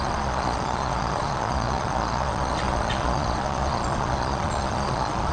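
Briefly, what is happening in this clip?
Steady chorus of crickets and other insects, high-pitched fast pulsing trills that never let up, over a steady background hiss, with a few faint ticks.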